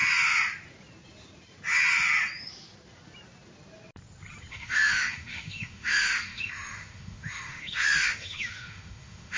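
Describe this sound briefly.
House crows cawing.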